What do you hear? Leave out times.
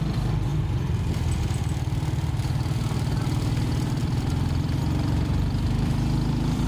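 Vehicle engine running loudly, heard from on board while travelling.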